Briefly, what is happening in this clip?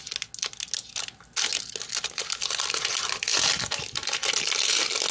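Pokémon trading cards being handled and slid one by one through a stack in the hands, making a dense run of crisp papery rustles and clicks with a few louder snaps.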